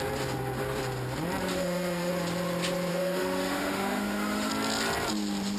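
Toyota Corolla rallycross car's engine at race speed, heard from inside the cabin. The engine note jumps up in pitch about a second in, climbs slowly for several seconds, then shifts abruptly again near the end.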